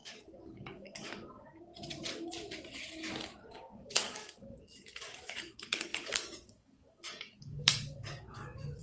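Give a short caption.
Large steel scissors snipping through folded paper: a run of irregular, crisp snips and blade clicks as a fringed edge is cut.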